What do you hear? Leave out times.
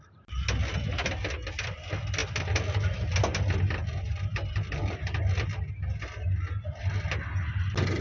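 Ropeway machinery running: a steady low rumble with clattering clicks.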